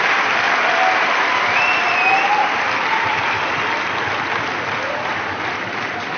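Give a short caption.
Large arena audience applauding, slowly dying away, with a few short cheers and whistles rising over the clapping.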